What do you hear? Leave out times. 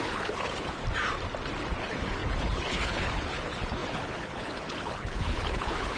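Steady rush of a fast river current running over rocks and breaking around a boulder.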